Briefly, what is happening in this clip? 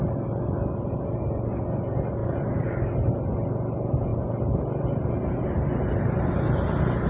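Steady road rumble of a vehicle riding along a highway.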